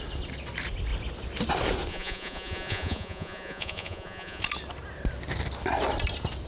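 Carp rods and reels being handled on a rod pod: scattered sharp clicks and rustles, the sharpest about four and a half seconds in. A bird gives a few short calls.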